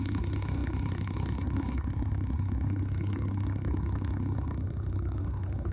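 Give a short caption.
Ford Fiesta Mk8 ST's 1.5-litre three-cylinder engine idling through a Scorpion GPF-back exhaust, with the valve in the tailpipe rattling: its clip is not pressing hard enough on the valve to hold it still.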